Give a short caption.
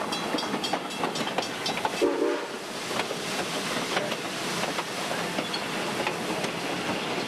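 Steam-hauled passenger train rolling along the track, heard from aboard: a steady loud clatter of wheels on rail with rapid clicks.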